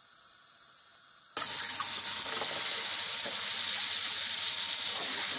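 Hot vegetable oil in a stainless steel frying pan sizzling loudly as peeled boiled eggs coated in turmeric are tipped in, starting suddenly about one and a half seconds in and holding steady after. Before that there is only a faint steady hiss.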